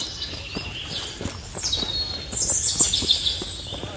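Wild songbirds calling, with high falling notes loudest in the middle, over the soft crunch of footsteps on a rocky dirt trail.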